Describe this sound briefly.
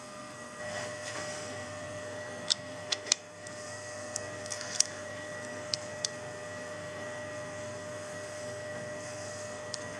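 Small metal clicks and taps from fitting an ER11 collet, collet nut and engraving bit into a CNC router spindle and tightening the nut with spanners.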